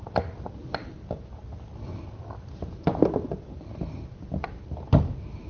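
Scattered clicks and knocks of a 7-inch dust shroud and an angle grinder being handled and pushed together while trying to fit them: a quick cluster of rattling about two and a half seconds in and a sharp knock near the end.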